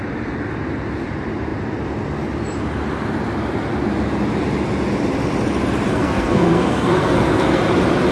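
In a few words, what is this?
airliner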